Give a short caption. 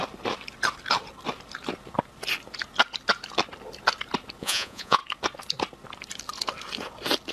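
Close-miked eating of raw shrimp topped with fish roe: shells being pulled apart and bitten, with wet chewing and crunching. Dense sharp clicks and crackles throughout, with no pause.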